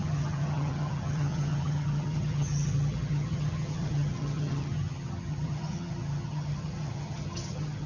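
A motor vehicle engine running with a steady low hum that shifts slightly in pitch about halfway through.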